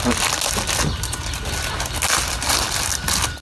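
Plastic wrapper of a pack of rice paper crinkling and crackling as it is handled, with two sharp louder crackles, one about half a second in and one past the middle.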